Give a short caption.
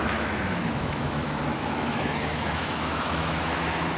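Traffic on a snow-covered street.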